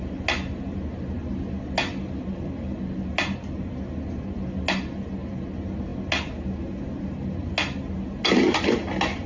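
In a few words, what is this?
metronome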